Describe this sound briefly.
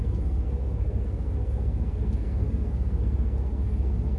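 Steady low rumble of a coach bus on the move, heard from inside the passenger cabin.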